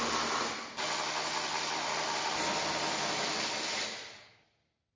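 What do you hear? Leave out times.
Cordless electric ratchet with an 11 mm socket spinning off the grille's retaining nuts. It runs in two long, steady stretches.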